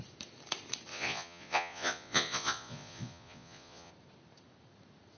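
Thin clear plastic wax-melt pot being handled and opened: a run of sharp plastic crackles and clicks for about three seconds, then a few faint ticks near the end.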